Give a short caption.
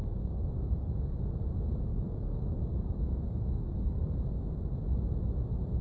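Sci-fi spaceship cockpit ambience: a steady, deep rumbling drone like brown noise, unchanging throughout, with faint steady high-pitched tones above it.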